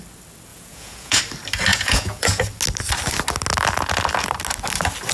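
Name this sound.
handling noise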